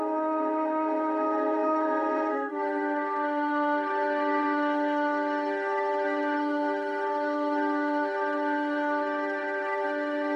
excerpt from a private concert. playing: dirk raulf, sax - thomas heberer, tp - matthias muche, trb